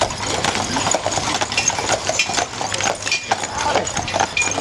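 Shod hooves of a team of draft horses clip-clopping unevenly on asphalt as they pull a wagon past.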